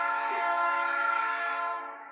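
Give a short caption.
GE B23-7 diesel locomotive's air horn blowing two long blasts of several notes at once.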